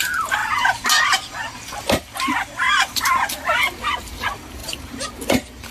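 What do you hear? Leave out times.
Large knife chopping pieces of wild hen meat and bone on a wooden chopping block.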